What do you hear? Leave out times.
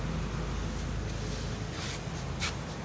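Ford Expedition engine idling steadily.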